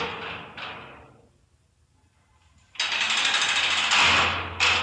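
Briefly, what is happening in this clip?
A string of sharp knocks and bangs with a short room echo, about a dozen in all.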